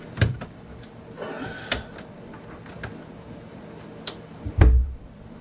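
Plastic cover of an under-cabinet light fixture being handled and pressed into place, a run of small clicks and knocks, with a heavier thump about four and a half seconds in.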